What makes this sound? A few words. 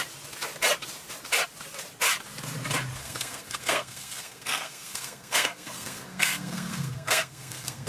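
knocks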